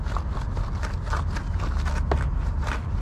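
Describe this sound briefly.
Bormann Pro BPW 5000 pressure washer running: a steady low rumble.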